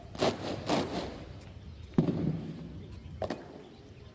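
Parade-ground drill: ranks of soldiers striking their rifles and stamping their boots together as they present arms in salute. There are about five sharp strikes, each slightly smeared where the ranks fall a little out of step, and the loudest comes about two seconds in.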